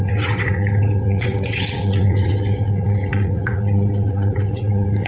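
Wet squishing and dripping as a cut green lime is squeezed by hand over raw chicken pieces and its juice rubbed into the meat, in short irregular bursts over a steady low hum.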